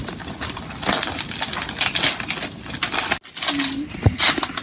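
Gift-wrapping paper crinkling and rustling as a small present is unwrapped by hand, in irregular crackles.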